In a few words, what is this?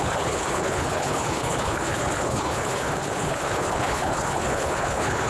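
stream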